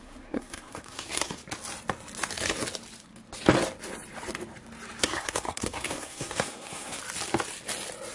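Plastic shrink-wrap being torn and crumpled off a cardboard model-kit box: irregular crinkling and crackling, with one sharper snap a little under four seconds in.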